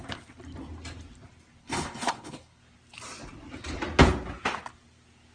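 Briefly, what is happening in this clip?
A serving spoon scooping green bean casserole out of a glass baking dish into a bowl, with a few sharp clinks and scrapes of the spoon against the dish.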